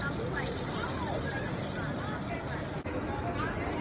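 Steady low rushing noise outdoors, with faint distant voices or chirps over it; the sound changes abruptly about three seconds in.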